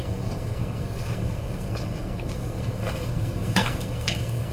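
Puppies lapping and smacking at soupy rice mush in a stainless steel tray, with small wet clicks and light knocks against the metal, the sharpest a little over three seconds in.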